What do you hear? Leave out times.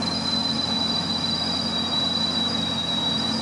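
Helicopter in flight heard from inside the cabin: a steady engine and rotor drone with a constant high whine over it.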